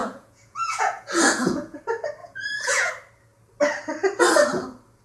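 A six-month-old baby giggling in short breathy bursts about a second apart, laughing each time she is played with.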